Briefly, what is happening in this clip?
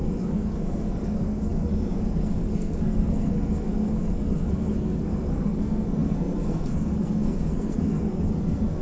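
Steady drone of an IVECO Crossway LE bus's Cursor 9 six-cylinder diesel engine and running noise, heard from inside the cabin, with a few faint clicks.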